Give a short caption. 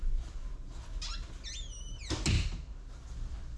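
Booth door being opened and shut: several knocks.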